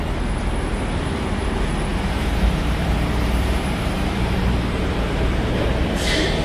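City street traffic: a steady low rumble of passing vehicles, with a short hiss near the end.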